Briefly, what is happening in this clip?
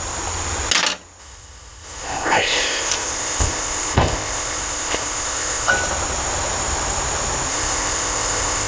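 Small metal pump parts handled on a workbench: a few sharp clicks and taps over a steady high hiss.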